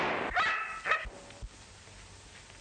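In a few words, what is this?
dog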